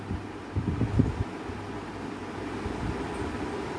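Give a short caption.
A steady mechanical hum.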